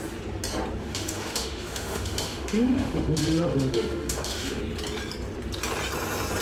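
Eating noodle soup: slurping noodles and broth from a small bowl, with chopsticks clicking against the dishes, and a short hum of voice about two and a half seconds in.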